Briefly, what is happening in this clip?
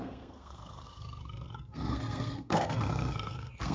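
Lioness roaring.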